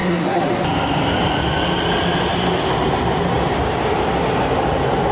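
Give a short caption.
São Paulo Metro Line 4-Yellow train sounds over a steady rail rumble: the electric traction motors whine rising in pitch as a train accelerates out of the station, and later a whine falls in pitch as a train slows.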